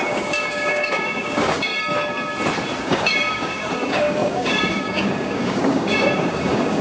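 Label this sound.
steam locomotive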